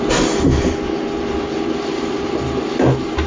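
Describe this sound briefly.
A chamfer mill's tool holder is fitted into a CNC mill spindle: a few metal clicks and knocks, a short hiss.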